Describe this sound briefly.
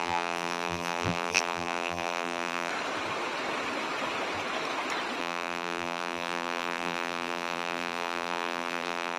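Shallow river running over rocks.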